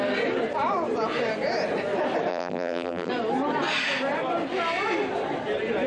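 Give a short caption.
Several people talking over one another in steady chatter, with no single clear voice.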